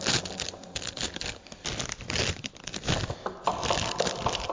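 Foil Cheetos snack bag crinkling with irregular crackles as it is opened and handled.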